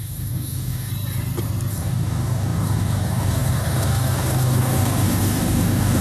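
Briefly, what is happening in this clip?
Double-stack intermodal well cars rolling past close by: steel wheels rumbling on the rails with scattered clicks.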